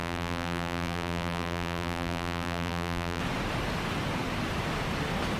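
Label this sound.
waterfall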